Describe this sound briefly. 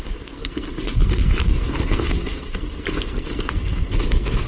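Mountain bike rolling fast down a rocky, leaf-covered dirt trail: tyres crunching over loose stones and the bike rattling, with many short knocks. A low rumble swells and fades several times along the way.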